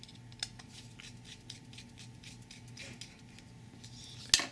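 Small Wiha precision screwdriver turning a body screw into a Kershaw Blur's handle: a run of faint, quick ticks of the bit in the screw head, with one sharper click near the end.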